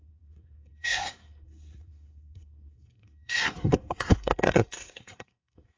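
Handling noise from the recording phone: a short scrape about half a second in, then a loud, irregular run of knocks and rubs against the microphone, which cuts off suddenly near the end.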